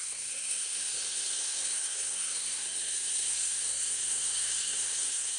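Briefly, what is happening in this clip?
Micro electric RC helicopter, a Walkera–Nine Eagles hybrid, with its motors and rotors whining at a high pitch.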